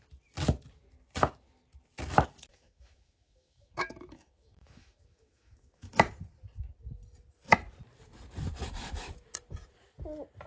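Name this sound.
knife chopping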